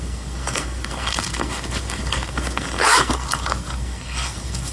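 Zipper on a small silicone coin pouch pulled open in one quick rasp about three seconds in, after a few light clicks and rustles of handling.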